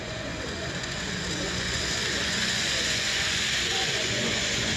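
Model train running past close by on a curved track: a rolling hiss from its wheels and motor that swells to its loudest about three to four seconds in as the cars go by, then eases off.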